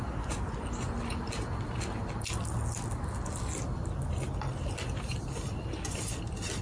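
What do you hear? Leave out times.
A person chewing and biting food close to the microphone: a run of irregular small sharp clicks from the mouth, over a low steady rumble.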